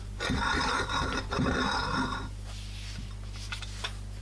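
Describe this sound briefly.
Restored Spong & Co cast-iron hand-crank coffee grinder being turned by its crank, its grinding mechanism rasping and scraping. It runs in two stretches.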